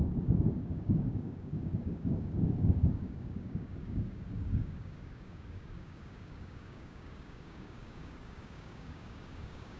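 Thunder rumbling over rain. The rumble rolls and then dies away about halfway through, leaving the steady hiss of falling rain.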